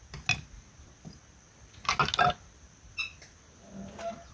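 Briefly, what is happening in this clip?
Ceramic clinking as the glazed lid of a painted pottery jug is set down in a terracotta dish.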